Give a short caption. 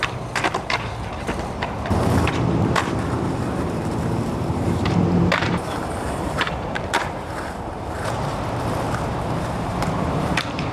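Skateboard wheels rolling over pavement, with repeated sharp clacks and knocks of the board, from pops and landings, scattered irregularly throughout.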